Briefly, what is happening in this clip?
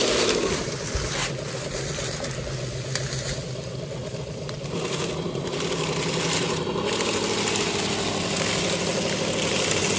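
Scale RC crawler truck driving over dry leaves.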